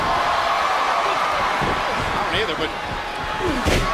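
Wrestlers hitting the ring mat: a slam at the start and a louder one near the end, over steady arena crowd noise.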